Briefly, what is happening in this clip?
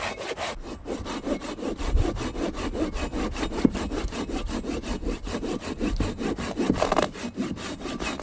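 Silky BigBoy folding pruning saw cutting through a deadfall log.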